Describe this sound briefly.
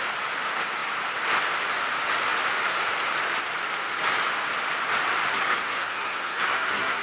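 Heavy rain falling steadily, with water pouring off roof edges and splashing onto the concrete below.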